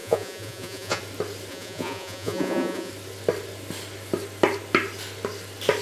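Wooden spatula tapping and scraping as it pushes spice powders off a plate into an aluminium pressure cooker: about ten sharp, irregular taps. Under it, a faint steady sizzle of onion-tomato masala frying in oil.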